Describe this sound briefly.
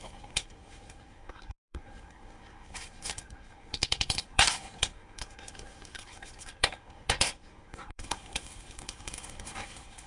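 A metal fork clinking and scraping against a stainless steel bowl in irregular bursts as raw chicken is mixed with marinade, the bowl ringing faintly during the busiest stretch. A steady low hum runs underneath.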